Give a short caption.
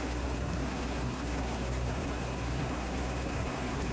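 Deutz-Fahr 4080 HTS Topliner combine harvester's diesel engine running steadily with a low, even hum and a faint high whine.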